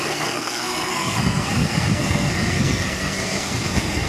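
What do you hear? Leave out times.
Several 125 cc two-stroke KF racing kart engines running at speed on the circuit, their pitch rising and falling with the revs through the corners.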